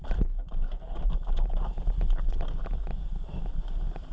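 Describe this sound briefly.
Mountain bike rattling over a rough, dusty dirt trail at speed: tyres on loose dirt with rapid, irregular knocks and clatter from the bike, over a steady low rumble.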